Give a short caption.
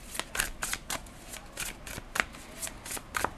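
A deck of tarot cards being shuffled by hand.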